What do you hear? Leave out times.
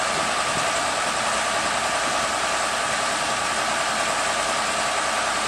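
Diesel engine of a 1993 Wirtgen 1000VC milling machine running steadily while the machine drives slowly.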